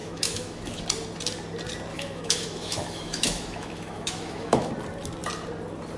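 Dogs' claws clicking and tapping on a hardwood floor as they shift about, in irregular sharp clicks over a steady low hum, with a couple of louder knocks late on.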